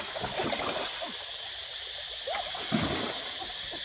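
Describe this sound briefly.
Water splashing and trickling, with many small rising gurgles and drips, over a steady high-pitched drone.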